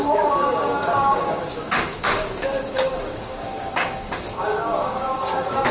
Essaouira, Derb Ibn Khaldoun, Hassans store
Africa, Morocco, Essaouira, tea